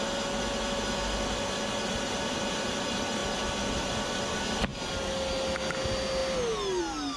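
Small Ridgid portable wet/dry shop vacuum running at full speed with a steady high whine, a single sharp knock about four and a half seconds in. Near the end it is switched off and the whine falls steadily in pitch as the motor winds down.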